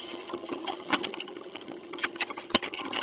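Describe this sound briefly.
Irregular sharp clicks and knocks with rustling, over a faint steady hum.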